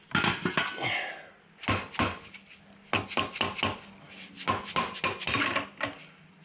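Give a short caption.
A run of sharp metal clanks and clinks as steel front-axle parts (brake backing plate, hub and spindle) are handled and worked loose with a hand tool.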